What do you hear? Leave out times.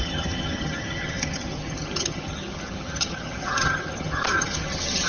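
Steady high-pitched drone of insects in the grass.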